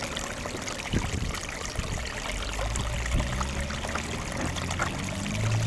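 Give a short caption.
Water running and splashing down a rock waterfall: a steady rushing trickle.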